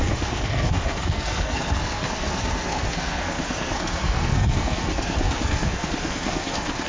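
Steady outdoor noise with low gusts of wind on the microphone, the strongest about four and a half seconds in.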